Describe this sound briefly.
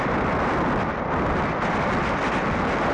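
Steady rush of wind on the microphone of a phone riding along a road at speed, an even, unbroken noise with the vehicle's running sound beneath it.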